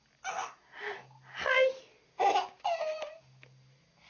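Six-month-old baby vocalizing in about five short high-pitched squeals and babbles.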